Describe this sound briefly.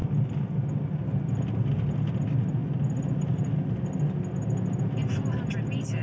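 Steady low drone of a car's engine and tyres, heard from inside the cabin while driving on a wet road.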